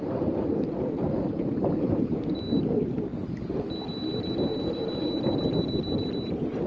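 Wind buffeting the microphone and water washing against a small boat's hull. A faint thin high whine comes and goes from the bow-mount Minn Kota electric trolling motor as it works to hold spot lock, which keeps letting go.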